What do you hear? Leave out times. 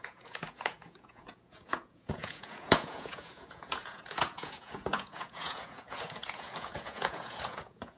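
Cardboard toy box and plastic packaging being opened and handled: crinkling, tearing and rustling with scattered clicks and taps as the plastic pieces of a toy cleaning set are worked loose.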